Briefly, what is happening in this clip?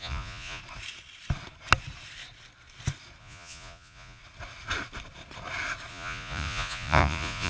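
Plastic sled scraping and bumping over snow, with irregular knocks and the rustle of snow and snowsuit fabric right against the camera. The sound comes in several louder bursts.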